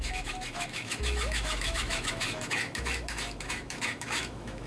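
Metal spoon scraping and rasping against a fine wire-mesh strainer in quick strokes, pressing juice out of clogged vegetable pulp. A light tune with low bass notes plays underneath.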